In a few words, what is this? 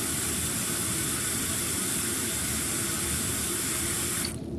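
water tap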